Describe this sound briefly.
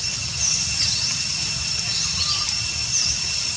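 Forest ambience: a steady, high-pitched insect drone with scattered short bird chirps over a low rumble.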